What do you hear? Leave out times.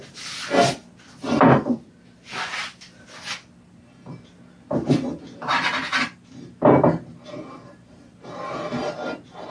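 Hand plane taking shavings off a cherry board in short rasping strokes, between sharp knocks of tools on the wooden workbench.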